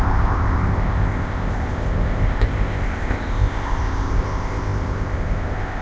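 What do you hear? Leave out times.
Steady city road traffic, cars' tyres and engines going by on a multi-lane road.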